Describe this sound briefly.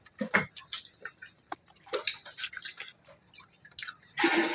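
Close-up eating sounds: wet chewing and lip smacks, many short clicks as food is bitten and eaten by hand.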